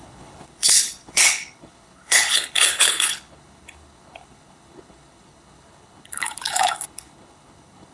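Kitchen handling sounds: two sharp clinks of the whisk against the glass mixing bowl, then a rough rattly scrape as the screw cap is twisted off a rum bottle, and near the end a short trickle of rum being poured.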